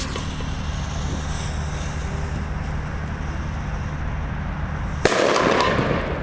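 A Super 2 firecracker going off inside a stainless steel cooking pot: its fuse hisses for a few seconds, then about four and a half seconds in comes a single loud bang that dies away over about a second and a half.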